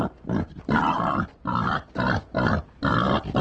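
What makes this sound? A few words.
wild boar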